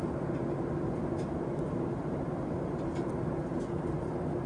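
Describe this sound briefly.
Cabin noise inside a Boeing 737 MAX 8 airliner: the steady rumble of its CFM LEAP-1B turbofan engines and the airflow, with a steady low hum and a few faint ticks.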